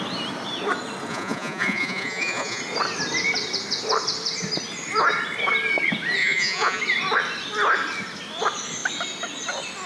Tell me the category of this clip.
Soundscapes > Nature